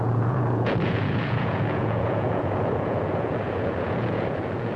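A steady low aircraft-engine drone is cut off about a second in by a sudden explosion. The explosion is followed by a long, dense rumble that slowly dies down. It is the newsreel's sound of the atomic bomb going off.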